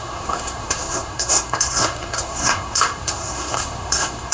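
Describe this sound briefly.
A spoon scraping and knocking against a stainless steel mesh strainer and pot as tapioca pearls are tipped into the pot and stirred.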